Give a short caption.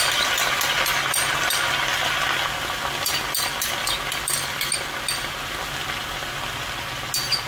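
Spinach sizzling in hot oil in a clay pot.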